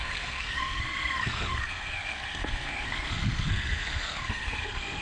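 Electric fishing reel's motor winding in line on a hooked swordfish. It gives a whine that rises in pitch, holds, then falls back, twice over.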